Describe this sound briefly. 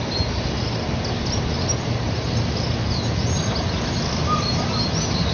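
BR Standard Class 4MT 4-6-0 steam locomotive approaching in the distance: a steady low rumble that grows slowly louder.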